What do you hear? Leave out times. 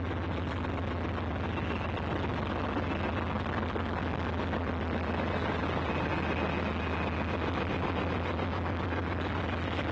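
Canadian National diesel-electric freight locomotives passing close by, their engines running with a steady low drone over the rumble of the moving train.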